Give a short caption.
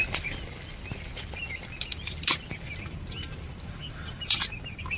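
Dry branches snapping as firewood is broken up.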